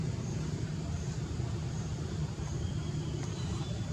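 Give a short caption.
Steady low outdoor rumble, with a faint high chirp repeating at an even pace.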